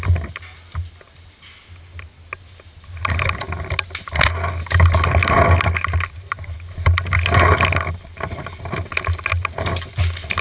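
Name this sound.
paintball marker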